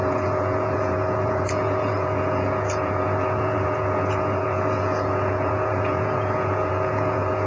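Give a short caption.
Steady hum of a small electric motor, with a few faint light clicks scattered through it.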